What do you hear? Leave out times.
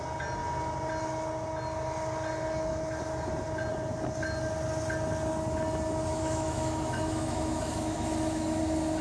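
Union Pacific diesel freight locomotive approaching, its air horn sounding long blasts.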